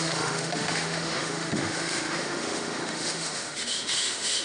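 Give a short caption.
Scissors snipping through crisp fried dough.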